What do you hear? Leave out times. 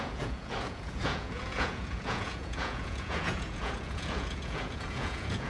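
K-28 narrow-gauge steam locomotive No. 476, a mid-train helper, getting a train under way: its exhaust chuffs start slow and quicken steadily into a rapid beat.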